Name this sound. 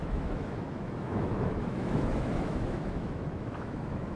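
ocean waves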